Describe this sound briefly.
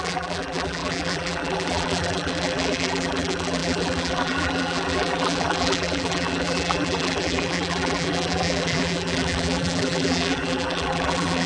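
Freight train rolling past, a steady rumble of railcars with wheels clicking over the rail joints.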